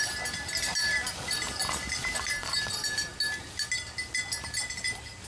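A hunting dog's collar bell jingling irregularly as the dog moves through brush.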